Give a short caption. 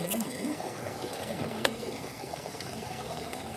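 Water trickling and splashing steadily from a small concrete drain outlet into a ditch.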